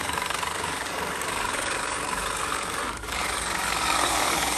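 Mechanical ice crusher grinding block ice into shaved ice as its lever presses the ice onto the blade: a steady, coarse grinding that breaks off briefly about three seconds in and again near the end.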